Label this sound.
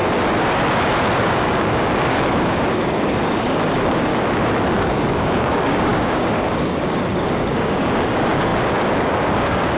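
wind noise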